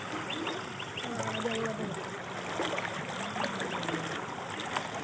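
Swollen, muddy river in flood flowing past the bank: a steady wash of moving water, with faint short chirps over it early on.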